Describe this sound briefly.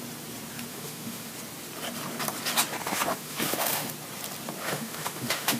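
Paper pages of a thick comic-strip book being turned.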